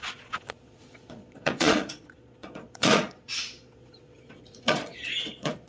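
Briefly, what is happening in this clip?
Latch clips on the housing of a VEVOR all-in-one diesel air heater being pulled open, with a scattered run of clicks, knocks and handling rattles against the case.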